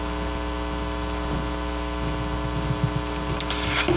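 Steady electrical mains hum, a low buzz with many overtones. Near the end come a few faint knocks and a soft rustle as a man handles a book at the wooden lectern.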